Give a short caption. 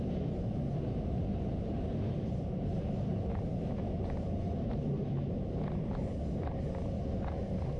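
81-740/741 'Rusich' metro train running through a tunnel, heard from the driver's cab: a loud, steady rumble of wheels on rails.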